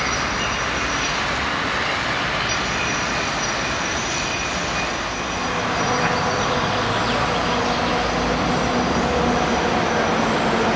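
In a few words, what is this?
traffic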